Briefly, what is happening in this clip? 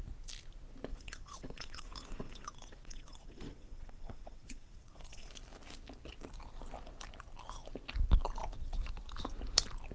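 Close-miked chewing of cheese pizza with crisp crunches from the crust, dipped in ranch sauce.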